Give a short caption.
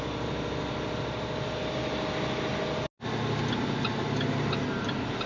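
Semi truck's diesel engine running steadily while driving, heard inside the cab with road noise.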